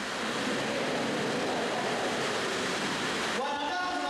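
A steady, even rushing noise with no clear pattern, as loud as the speech around it. A man's voice comes back near the end.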